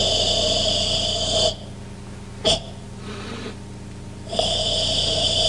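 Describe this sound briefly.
Karate ibuki breathing.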